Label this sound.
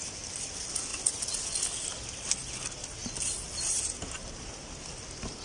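rustling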